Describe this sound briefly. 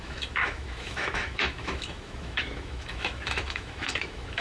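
Irregular small clicks and cracks of snow crab shells being snapped and picked apart by hand, with mouth and eating noises.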